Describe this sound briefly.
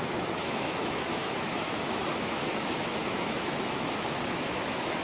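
Shallow river rapids rushing steadily over boulders.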